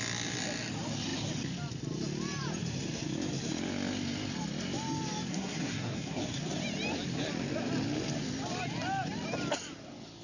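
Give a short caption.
Several dirt-bike engines running and revving, rising and falling in pitch, with people's voices mixed in.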